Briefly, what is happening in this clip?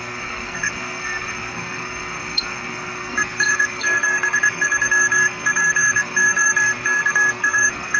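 Morse code (CW) signal on the 20-metre amateur band, received in upper sideband on a software-defined radio: a keyed beeping tone of dots and dashes over steady band hiss.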